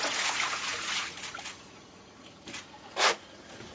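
Seawater gushing and spraying up through a broken log transducer through-hull fitting, a loud steady hiss that dies away about one and a half seconds in as a carrot is rammed into the hole and stops the leak. A brief sharp noise follows near the end.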